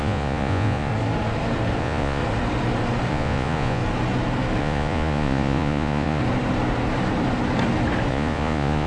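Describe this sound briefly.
Ski-Doo snowmobile engine running steadily under way across snow, holding an even pitch, with a steady rushing noise underneath.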